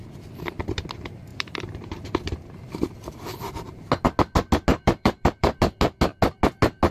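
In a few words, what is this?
tool strikes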